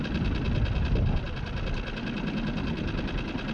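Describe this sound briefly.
Wind buffeting the microphone in an uneven low rumble, over a steady mechanical hum with a fine, even flutter.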